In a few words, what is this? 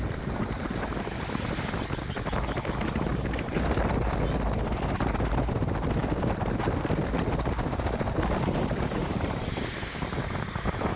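wind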